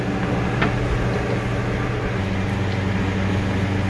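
Steady low hum with a faint hiss, and a soft click about a second in.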